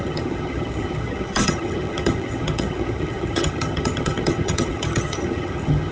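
Keys pressed on a Lenovo Legion 9i laptop keyboard, switching its colour backlighting: one sharp click about one and a half seconds in, then a run of light key clicks for a few seconds.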